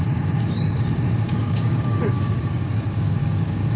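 Peugeot J5 camper van driving along, its engine and road noise heard steadily from inside the cab.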